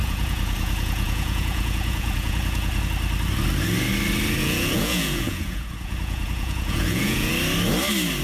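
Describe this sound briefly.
2013 Yamaha R1's crossplane-crank inline-four idling steadily through a GYTR exhaust.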